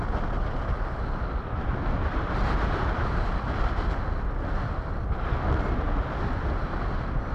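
Wind rushing over the camera's microphone while flying under a paraglider: a loud, steady rush of air with a fluttering low rumble.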